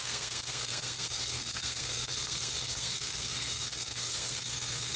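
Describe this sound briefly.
Battered chicken wings deep-frying in a pot of oil.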